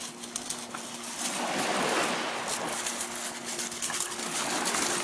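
Pebbles crunching and clicking underfoot as a small dog and a person walk over a shingle beach, many short crackles in quick succession, with a faint steady low hum underneath.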